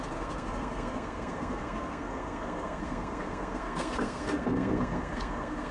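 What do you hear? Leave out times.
Running noise heard in the vestibule of a moving JR 185 series electric train motor car (MoHa 184): a steady rumble of wheels on rail with a faint steady whine.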